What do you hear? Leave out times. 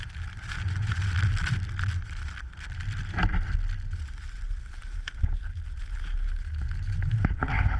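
Wind buffeting the microphone of a pole-mounted action camera while skiing down through snow, as swelling, gusty rumbles over a steady hiss of skis on snow.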